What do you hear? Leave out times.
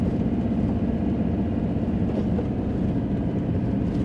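Car interior noise while driving: a steady low hum of engine and tyres on the road, heard from inside the cabin.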